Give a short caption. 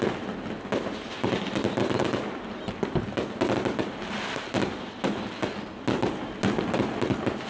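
Fireworks display.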